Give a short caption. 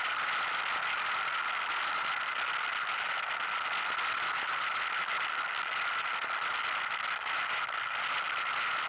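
ATV engine running steadily under way on a rough dirt trail, with a constant drone and a continuous light rattle and clatter from the ride over rocks.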